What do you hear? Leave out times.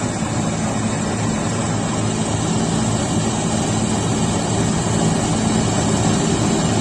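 Preet 987 combine harvester running as it cuts wheat, a steady engine hum under the rush of its cutter and threshing machinery, growing steadily louder as the machine drives up close.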